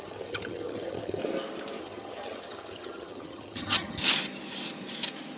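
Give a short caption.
Metal brush scrubbing faintly against the rusty bore of a steering knuckle.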